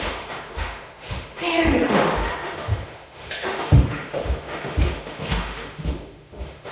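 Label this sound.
footsteps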